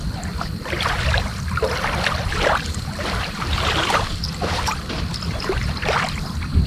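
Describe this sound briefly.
Small waves lapping at a sandy lakeshore in irregular soft splashes, over a low steady rumble of wind.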